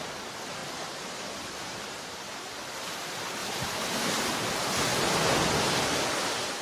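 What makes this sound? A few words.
ocean waves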